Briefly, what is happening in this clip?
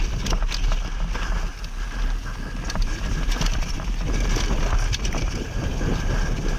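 Wind buffeting the microphone of a camera mounted on a mountain bike riding fast down a dirt singletrack, with the tyres rolling over dirt and leaf litter and the bike and camera mount rattling and knocking over bumps.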